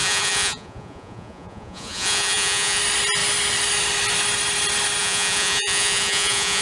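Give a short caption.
DeWalt cordless drill spinning a wheel cylinder hone at high speed inside a rusty pintle hitch sleeve, honing rust out of the bore.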